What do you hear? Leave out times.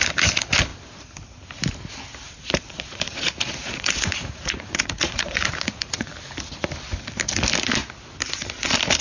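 White plastic mailer wrap on a shipping package being torn open and crumpled by hand.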